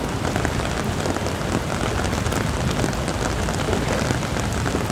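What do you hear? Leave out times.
Steady rain falling on trees and wet ground: an even hiss flecked with many small drop ticks.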